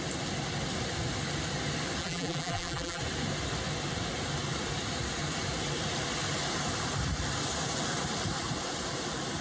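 Steady rush of surf washing in on a beach, with wind rumbling on the microphone.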